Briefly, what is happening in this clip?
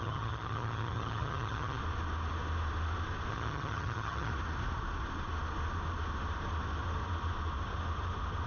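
Audi RS5 Sportback driving on a wet track: a steady rush of wind and tyre noise over a deep, even rumble, with no clear rise and fall of the engine.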